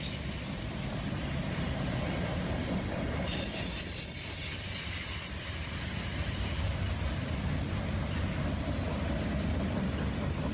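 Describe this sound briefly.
Freight cars rolling past on a curve: a steady rumble of steel wheels on rail, with high-pitched wheel flange squeal that comes and goes several times.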